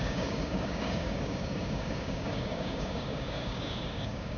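Freight cars at the rear of a mixed freight train rolling away on the rails, a steady rumble that slowly fades as the train recedes.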